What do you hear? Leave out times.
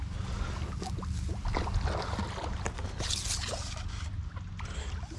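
Steady low rumble on the microphone, with scattered rustles and clicks from clothing and from handling the baitcasting rod and reel.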